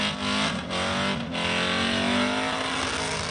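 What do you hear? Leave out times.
Holden Commodore V8 held at high revs during a burnout, its engine pitch rising and falling as the throttle is worked, over the hiss of the spinning rear tyres.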